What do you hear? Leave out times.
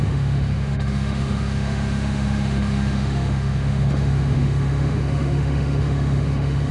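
Engine of a Polaris side-by-side utility vehicle running steadily as it drives along a rough pasture track, heard from the driver's seat.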